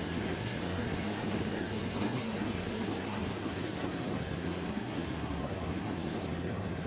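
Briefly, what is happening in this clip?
Cummins KTA38 V12 diesel engine of a 1000 kW generator set running steadily under a load-bank test, a loud, even drone.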